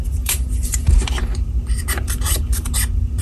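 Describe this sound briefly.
Tip of a marker pen rubbing on a hard plastic toy surface in many quick, faint short strokes, filling in a small unpainted rectangle.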